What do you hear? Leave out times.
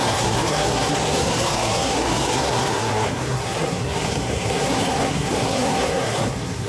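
V8 demolition derby car engines revving up and down over and over, several at once.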